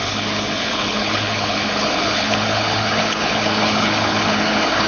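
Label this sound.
lawn mower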